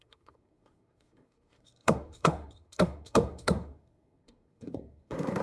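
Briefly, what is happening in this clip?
Hacksaw cutting the steel arm of a vertical toggle hold-down clamp, in steady back-and-forth strokes.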